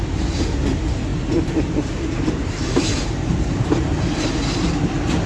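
Narrow-gauge heritage train running, heard from inside a moving carriage: a steady rumble with a few sharp clacks from the wheels on the track.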